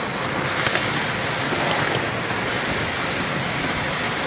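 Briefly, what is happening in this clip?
Heavy tracked demolition excavators running: a steady diesel engine and hydraulic noise, with scattered clanks and knocks of scrap iron and rubble in the grabs.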